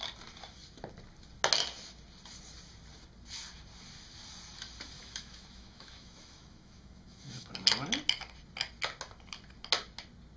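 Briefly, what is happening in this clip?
Plastic toy coins clicking and clattering against a plastic toy piggy bank and the tabletop as they are handled and pushed into its slot: a string of irregular sharp clicks.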